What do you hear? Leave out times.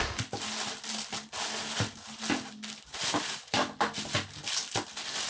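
Plastic packaging crinkling and rustling continuously as plastic-bagged items are pulled out of a large poly mailer bag and set down one after another, with frequent short crackles and knocks.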